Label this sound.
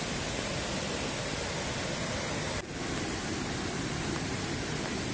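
stream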